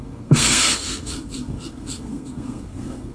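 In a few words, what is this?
breathing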